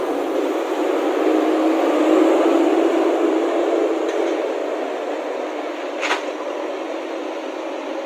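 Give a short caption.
JCB backhoe loader's diesel engine running.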